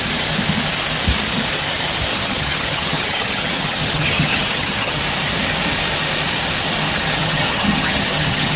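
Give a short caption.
Bathroom sink faucet running cold water, splashing over hair and into the basin as texturizer is rinsed out: a steady rushing hiss.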